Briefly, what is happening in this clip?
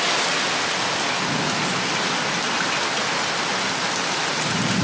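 Steady rain falling on forest foliage.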